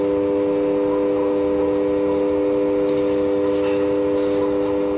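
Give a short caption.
Welding transformer humming steadily under load, a chord of several steady tones, as it drives heating current through a cable conductor.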